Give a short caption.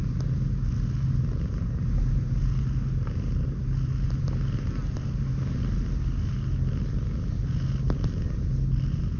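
Cat purring in a steady low rumble while being stroked under the chin.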